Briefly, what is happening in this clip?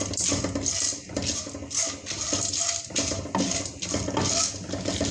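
Silicone spatula stirring unpopped popcorn kernels in oil around a stainless steel kadai, the kernels rattling and scraping against the metal in irregular strokes.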